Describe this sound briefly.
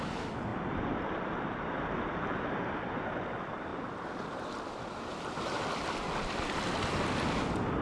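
Ocean surf breaking and washing over a rocky reef flat.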